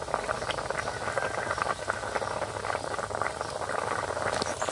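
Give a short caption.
Water boiling hard in a wok over a wood fire: a steady bubbling hiss with scattered small pops.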